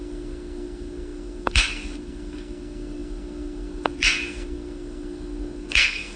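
Three finger snaps, about two seconds apart, each a sharp crack with a short hissy tail, over a faint steady hum.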